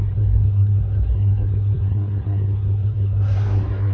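A steady low hum, with a soft scrape of a marker drawn along a ruler on paper near the end.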